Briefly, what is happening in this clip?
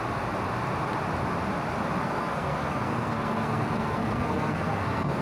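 Heavy rain falling steadily while a JR 205-series KRL electric commuter train runs past, its low hum rising as it nears.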